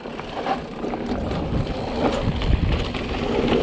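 Mountain bike riding down a rough dirt trail: a steady rush of tyre and wind noise, growing louder after about a second, with many short clicks and knocks from the bike going over the ground.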